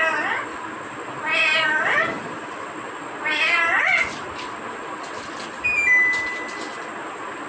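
Three drawn-out meows, about two seconds apart, each sliding up and then down in pitch, followed by a faint steady high tone in the last two seconds.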